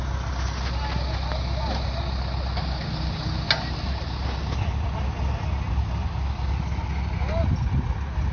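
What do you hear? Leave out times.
Diesel engines of hydra mobile cranes running steadily during a truck recovery lift.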